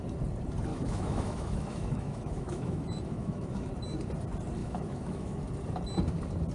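Twin outboard motors on a small towboat idling, a steady low running sound.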